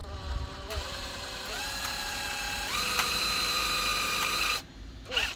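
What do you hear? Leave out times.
Cordless drill-driver driving a self-tapping screw into 12 mm cement board.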